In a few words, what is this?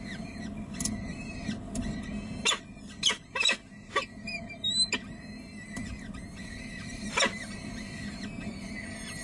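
falcon chick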